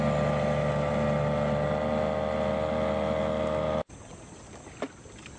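Boat outboard motor running steadily at cruising speed; the sound cuts off abruptly about three and a half seconds in. What follows is much quieter, with a few faint knocks.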